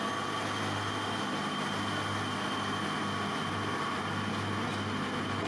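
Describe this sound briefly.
Diesel railcar running, a steady engine drone under wheel and track noise.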